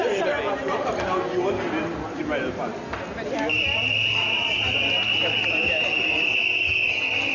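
Chatter of voices, then a loud, steady high-pitched tone starts suddenly about three and a half seconds in and holds without a break.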